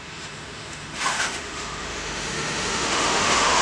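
A motor vehicle's engine running with a steady low tone, growing steadily louder as it draws near. A short clatter comes about a second in.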